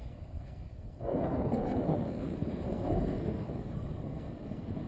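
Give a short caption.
Wind rushing over the action camera's microphone during a tandem paraglider flight: a deep, rumbling buffet.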